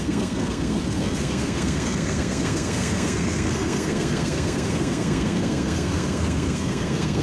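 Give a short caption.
Freight train rolling past close by at a steady speed: a continuous heavy rumble of gondolas, flatcars and covered hoppers, with the wheels clattering over the rail joints.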